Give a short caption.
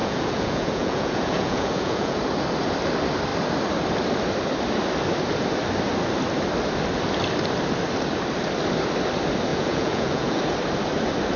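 Fast river water rushing over rapids, a steady noise with some wind on the microphone.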